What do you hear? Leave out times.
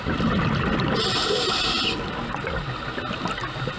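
Scuba diver breathing through a regulator underwater.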